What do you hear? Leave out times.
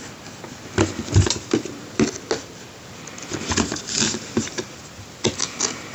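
Scissors snipping and thin plastic wrap crinkling as the wrap is cut off a plastic coin tube: faint scattered clicks and short rustles.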